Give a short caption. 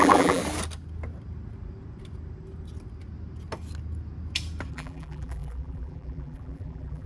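Hole saw on a power drill cutting through the exterior wall to enlarge a pilot hole.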